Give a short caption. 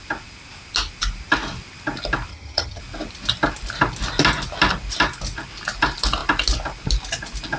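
Wooden spoon stirring thick choux pastry dough in a stainless steel saucepan over low heat, giving faint, irregular clicks and taps as it knocks against the pan.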